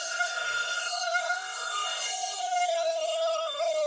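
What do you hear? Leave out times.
Federal Signal 2001-SRN rotating electromechanical siren sounding its steady single tone for a test.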